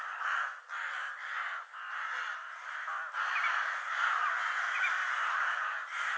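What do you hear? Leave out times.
A flock of crows cawing, many calls overlapping without a break.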